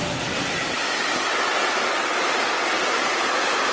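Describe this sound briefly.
Freight train hauled by an E483 electric locomotive, with gas tank wagons, approaching and passing close by.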